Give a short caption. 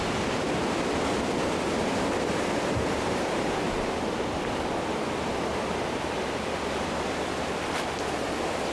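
Ocean surf breaking on the shore: a steady rush of water that swells now and then.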